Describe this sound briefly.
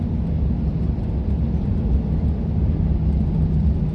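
Car cabin road noise while driving on a snow-covered road: a steady low rumble of tyres and engine.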